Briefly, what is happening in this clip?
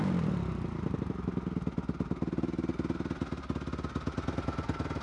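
2007 Honda CRF250R's single-cylinder four-stroke engine.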